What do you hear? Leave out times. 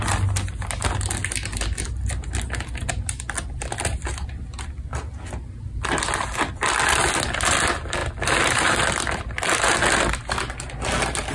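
Plastic bags of board-game components crinkling as they are handled and pulled from the box.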